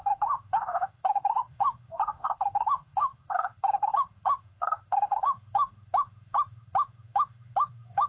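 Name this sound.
waterhen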